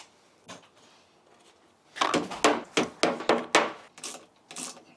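A run of about eight sharp knocks over roughly three seconds, each with a short ring.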